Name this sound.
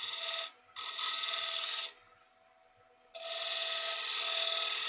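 wood lathe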